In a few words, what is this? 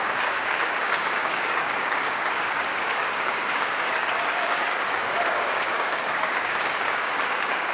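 audience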